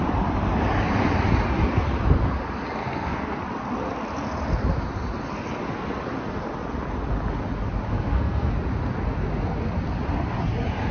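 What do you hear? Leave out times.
Busy city street traffic: a steady rumble of passing cars and buses.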